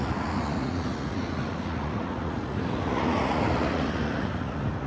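Low, steady vehicle rumble, with a swell that rises and fades about three to four seconds in.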